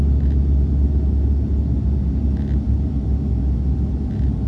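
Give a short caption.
Steady low drone of a Dash 8-100's twin turboprop engines and propellers, heard from inside the cabin.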